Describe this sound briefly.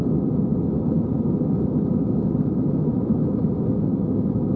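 Steady low rumble of an Airbus A320's jet engines and airflow heard inside the passenger cabin during the climb after takeoff.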